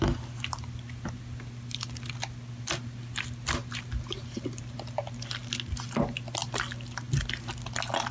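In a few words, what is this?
slime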